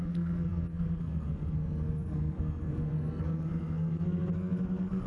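Snowmobile engine running steadily at trail cruising speed, heard from the rider's seat over the rumble of the track and wind; the engine note rises a little about three and a half seconds in.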